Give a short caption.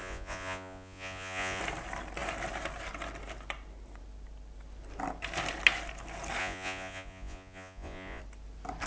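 Two Bird Press cardboard jigsaw puzzle pieces being sifted and shuffled by hand in puzzle trays: a faint, continuous clicking and rustling of many small pieces sliding over one another.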